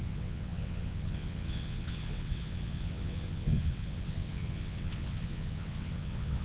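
Outdoor ambience: a steady low rumble with a few faint, short high chirps, a thump about three and a half seconds in and a sharp click near the end.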